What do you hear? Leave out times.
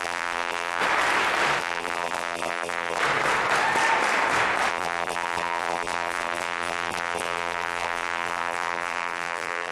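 Audience applauding, many hands clapping.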